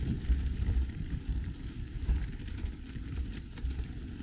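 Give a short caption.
Mountain bike rolling fast down a dirt and gravel trail: tyre noise and bike rattle under a low wind rumble on the microphone, broken by frequent sharp knocks as the bike hits bumps and rocks.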